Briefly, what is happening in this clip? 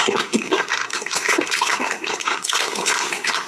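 Close-miked mukbang eating sounds: a man slurping and chewing spicy beef small-intestine hot pot (gopchang jeongol) with noodles, as a dense run of small wet clicks and smacks.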